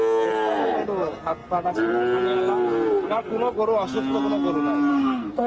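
Young bulls mooing: three long moos, each a second or more, spaced about a second apart, each dropping in pitch as it ends.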